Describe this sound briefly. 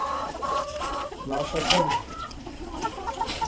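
A flock of Tetra laying hens clucking at close range.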